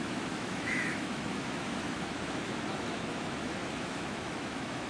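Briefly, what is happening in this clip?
Steady rushing outdoor noise of wind and sea water.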